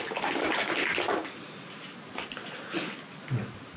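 A small bottle of silver-plating solution being handled and shaken. There is a quick run of rattling clicks in the first second and a half, then a few faint clicks from the bottle and its cap as solution is dabbed onto cotton wool.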